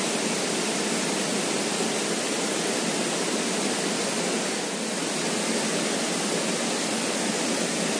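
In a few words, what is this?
creek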